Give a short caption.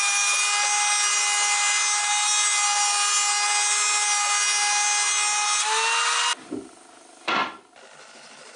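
Benchtop thickness planer starting up and running as a fir board is fed through its cutterhead.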